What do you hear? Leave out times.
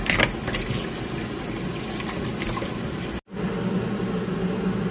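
Tap water running into a plastic bowl in a sink while raw chicken feet are rubbed and rinsed by hand, with scattered splashes and knocks of the feet against the bowl.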